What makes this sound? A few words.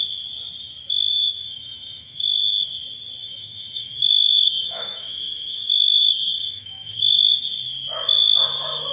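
cricket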